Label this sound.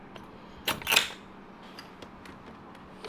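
street traffic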